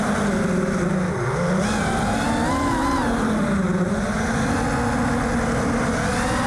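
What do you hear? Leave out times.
FPV racing quadcopter's brushless motors and propellers whining, the pitch rising and falling constantly with the throttle, over a steady rush of air noise.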